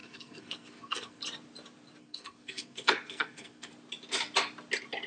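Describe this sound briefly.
A brush scrubbing and flicking lint out of a serger's looper area: irregular light clicks and taps as the brush strikes the metal loopers and parts, some in quick runs, over a faint steady hum.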